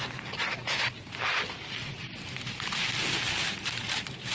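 Dry grass and brittle stems of an apamarg (prickly chaff flower) plant rustling and crackling as it is pulled up by hand to get at its root, in a few short bursts.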